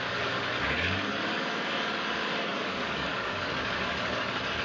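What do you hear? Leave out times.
Nissan Patrol diesel engine running with a terrible sound, revved up and down several times. The fault is a diesel fuel line connected to the wrong injector.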